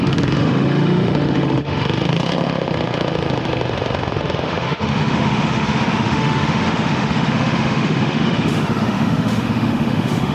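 Racing lawnmowers' motorcycle-derived engines running and idling, heard in several short clips cut together, so the engine note changes abruptly about one and a half and four and a half seconds in.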